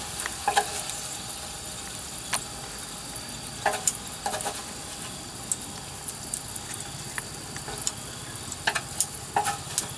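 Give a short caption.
Potato slices sizzling in a large flat pan over a wood fire, with light clicks and scrapes of chopsticks turning them.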